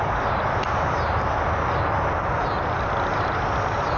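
A single crisp click of a wedge clubface striking a golf ball, about a second in, over a steady rushing background noise.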